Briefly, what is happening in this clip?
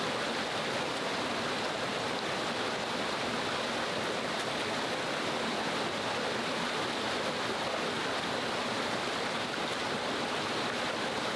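Flowing stream water.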